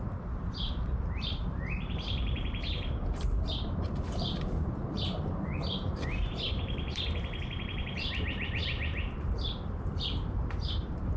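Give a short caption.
Songbird chirping over and over.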